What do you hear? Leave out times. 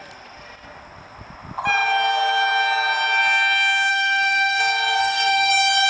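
Vande Bharat Express train horn sounding long chord-like blasts.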